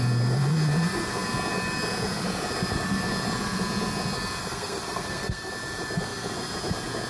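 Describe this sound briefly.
Electric drive of a 1/72-scale radio-controlled Kilo-class model submarine running, heard underwater as a muffled, steady mechanical whine.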